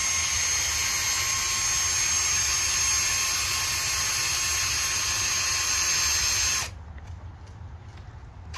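A small high-speed power tool running steadily with a high whine; it stops about six seconds in and starts again near the end.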